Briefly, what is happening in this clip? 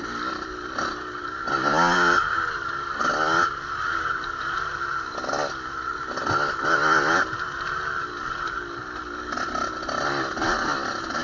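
Enduro motorbike engine revving up and down as it is ridden over a dirt trail, its pitch rising and falling with each throttle change.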